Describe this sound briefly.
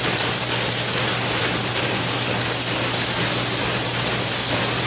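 Pencil-painting machine running: a steady hiss with an even low hum underneath.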